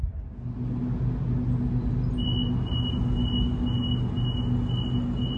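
A Sydney Trains double-deck electric train standing at the platform with a steady low hum. From about two seconds in, its door-closing warning sounds: a high beep about twice a second while the doors shut.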